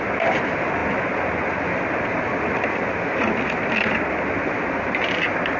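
Sharp clicks and taps of a hand screwdriver on screws and metal parts inside a projector, over a steady background hiss. The loudest click comes about half a second in, another follows about halfway through, and a few small ticks come near the end.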